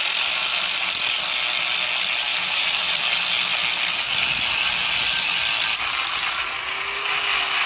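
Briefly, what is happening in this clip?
Electric angle grinder with a sanding disc running against a three-blade metal boat propeller blade, a steady grinding noise as the blade surface is cleaned.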